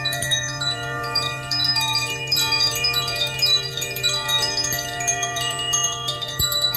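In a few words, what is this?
wind chime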